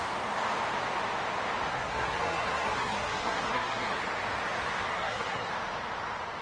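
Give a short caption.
Steady airport apron noise: a continuous rushing hum of jet aircraft and ground vehicles.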